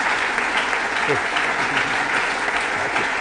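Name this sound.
applause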